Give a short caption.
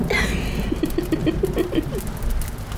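A woman giggling while being tickled with a feather.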